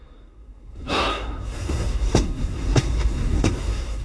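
A short breathy sound about a second in, then footsteps on a hard floor, about one step every 0.6 s, as someone walks away.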